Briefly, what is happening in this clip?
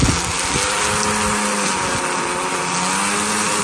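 String trimmer running steadily while cutting grass, its motor pitch wavering slightly up and down.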